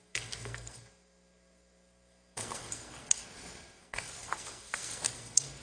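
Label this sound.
paper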